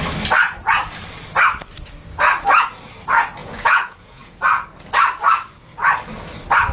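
Dog barking repeatedly: about a dozen short, sharp barks, one every half second to second.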